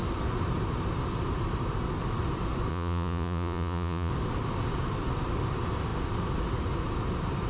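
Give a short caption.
Steady rush of air around the cockpit of a DG303 glider, which has no engine, on final approach to landing.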